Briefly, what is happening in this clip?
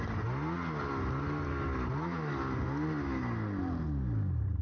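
Snowmobile engine held at a steady high rev.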